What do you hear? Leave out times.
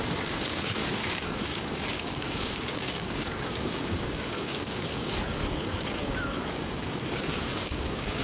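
Dry wheat stalks rustling and crackling crisply as the crop is handled at harvest.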